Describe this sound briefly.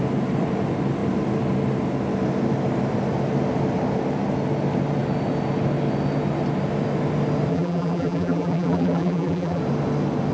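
Steady cabin noise of a Boeing 767 airliner on approach, its jet engines and the airflow heard from a window seat over the wing: a constant drone with a low hum and a faint high whine that comes and goes.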